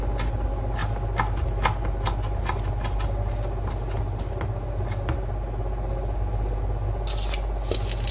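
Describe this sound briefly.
A kitchen knife chopping celery leaves on a plastic cutting board.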